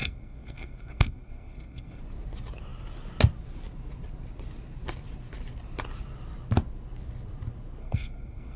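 Football trading cards being thumbed off a stack in the hand, giving a series of short, sharp card-stock clicks and snaps a second or so apart, the loudest about three and a half seconds in.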